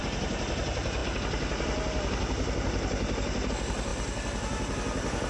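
Helicopter flying close by, its rotor blades beating in a fast, steady chop.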